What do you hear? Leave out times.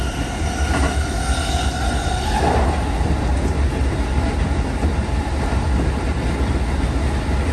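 A train running, heard from inside a passenger car.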